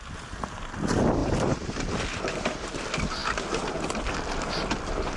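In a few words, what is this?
dirt bike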